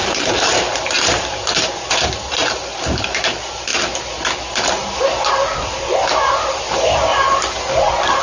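Metal ladle stirring clams in a pot of boiling broth, the shells clacking against each other and the steel pot in sharp, irregular clicks.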